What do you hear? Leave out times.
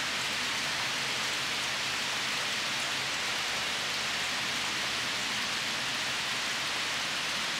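Heavy rain pouring down, a loud, steady hiss with no break.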